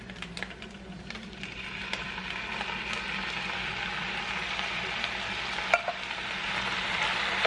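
Food sizzling in a hot pan as canned stewed tomatoes are poured onto rice and browned meat and stirred in with a wooden spoon; the sizzle builds over the first couple of seconds and holds steady. A sharp knock on the pan about six seconds in.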